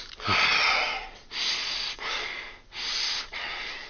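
A man breathing heavily: one loud, gasping breath with a bit of voice about half a second in, followed by a run of rasping breaths roughly every three quarters of a second.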